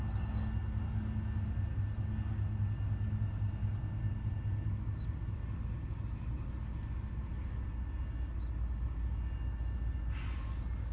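CN diesel freight locomotive passing at a road crossing, its engine a steady low drone that fades out about four and a half seconds in. A continuous low rumble of freight cars rolling past follows, with a short hiss near the end.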